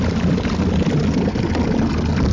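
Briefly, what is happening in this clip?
A small boat's motor running steadily, with hiss on top.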